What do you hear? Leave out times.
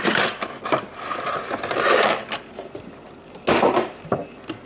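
A Funko Pop cardboard window box being opened and its clear plastic insert slid out and handled: irregular clicks, scrapes and crinkling of thin plastic and card.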